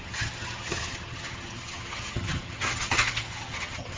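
Plastic wrap crinkling and rustling as hands handle and pull at it, with scattered short crackles and a couple of low bumps.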